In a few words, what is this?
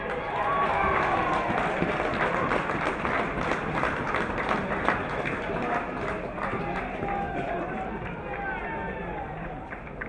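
crowd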